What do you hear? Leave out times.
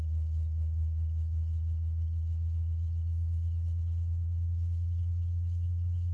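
Sine sweep played through a 6.5-inch Ground Zero subwoofer in a ported enclosure: a strong, steady low bass tone climbing slowly in pitch, with fainter higher tones rising alongside it. It is the test signal used to find the box's port tuning frequency by watching the cone's movement.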